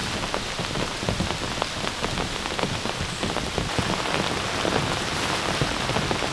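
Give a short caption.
Heavy rain falling steadily as an even hiss.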